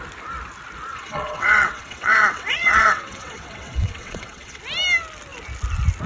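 Calico Persian cat meowing: three meows in quick succession, then one more a couple of seconds later. A few low thuds come in between.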